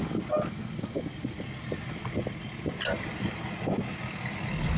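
Hand-cranked boat trailer winch ratcheting in light, irregular clicks as its handle is turned to draw the boat up tight against the bow stop, with one sharper metal clack about three seconds in. A louder steady rushing noise comes in near the end.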